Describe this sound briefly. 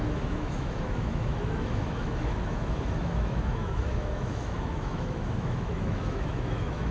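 Steady background noise with a low rumble and indistinct voices.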